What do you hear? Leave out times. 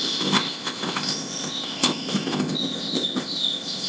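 Canaries singing: runs of quickly repeated chirping notes alternating with long held trills, with a few light clicks and knocks from parts being handled.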